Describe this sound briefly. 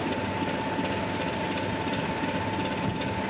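Class 26 diesel locomotive idling at a standstill, its Sulzer engine running with a steady throb and a constant high whine over it.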